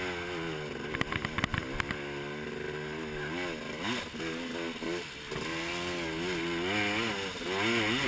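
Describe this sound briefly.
Honda TRX250R quad's two-stroke engine under way.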